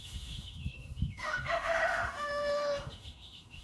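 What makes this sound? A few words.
chicks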